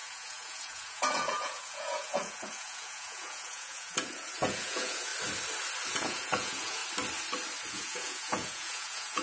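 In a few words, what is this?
frying food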